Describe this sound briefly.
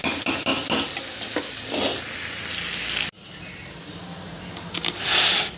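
Mutton frying and sizzling in a pan while a metal ladle stirs it.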